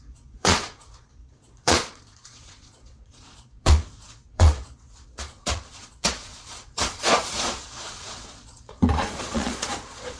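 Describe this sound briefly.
Plastic bubble wrap being pulled out of a package and crumpled in the hands, a crinkling rustle broken by a dozen or so sharp, irregular snaps.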